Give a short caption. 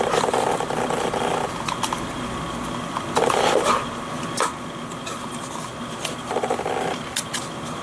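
Scroll wheel of a Rapoo M100 silent-click wireless mouse rolled in three short bursts of fine ratcheting clicks.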